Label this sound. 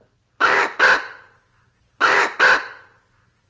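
raven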